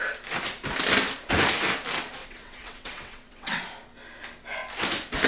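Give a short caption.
A person breathing hard through a set of push-ups with plank jacks.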